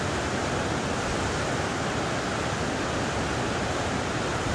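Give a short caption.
A waterfall rushing steadily, its water cascading down a rock face in a continuous even roar of spray and falling water.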